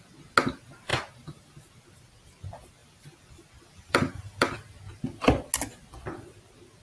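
Scattered sharp clicks of a computer mouse and keyboard: a few single clicks in the first half, then a quicker run of about half a dozen clicks while code is scrolled and highlighted.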